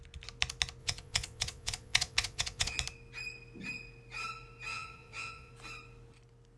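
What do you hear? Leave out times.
Mechanical keyboard switches in a Geonworks Frog Mini being pressed in quick runs of clicky keystrokes.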